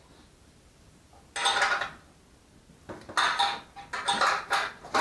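Metal engine parts and tools clinking and clattering as a small engine is taken apart by hand, with a faint metallic ring. One clatter comes a little under one and a half seconds in, then a run of several more from about two and a half seconds in.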